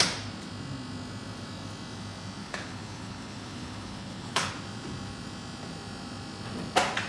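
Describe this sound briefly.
Sculpting tool scraping and cutting into clay in short, irregular strokes, each a brief sharp scrape, over a steady faint electrical hum.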